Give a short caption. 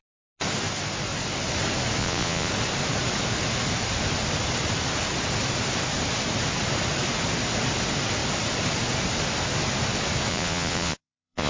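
Suuçtu waterfall running high: a steady rush of falling, churning white water.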